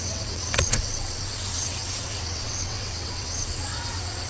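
Background room tone between narrated lines: a steady low mains hum with faint, evenly repeating high chirps, and two soft clicks about a second in. The sound drops out to dead silence for a moment near the end.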